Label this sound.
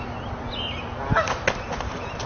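bird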